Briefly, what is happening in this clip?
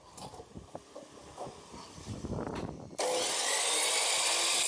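Knocks and rattles of steel being set in the vise.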